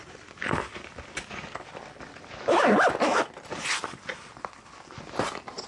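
The zipper of a Helikon-Tex EDC insert pouch being pulled closed in several short pulls, the longest and loudest about three seconds in.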